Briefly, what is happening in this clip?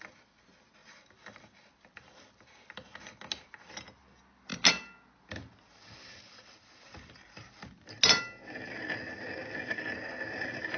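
Metal meat grinder being taken apart by hand.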